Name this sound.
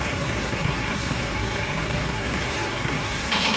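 diesel engine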